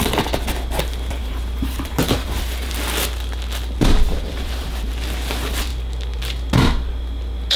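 Cardboard shipping box being pulled and torn open, with packing tape crackling and packaging crinkling, then two sharp thumps, about four seconds and nearly seven seconds in.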